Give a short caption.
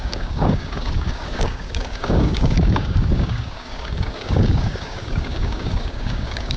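Wind buffeting the camera microphone of a Specialized Epic Comp full-suspension mountain bike ridden fast on a dirt track, with a steady low rumble and frequent short knocks and rattles as the bike jolts over bumps.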